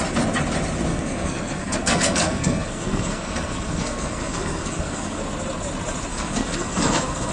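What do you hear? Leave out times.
Heavy farm diesel engines running steadily, with a few short metal clanks and knocks.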